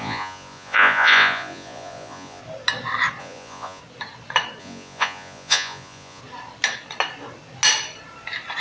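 A metal spoon clinking and scraping against a cut-glass bowl as dry ground powder is stirred together, in scattered sharp clinks, the loudest about a second in and again near the end.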